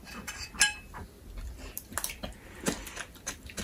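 Metal spoon scraping and clinking faintly against a ceramic bowl, a few light scattered clicks.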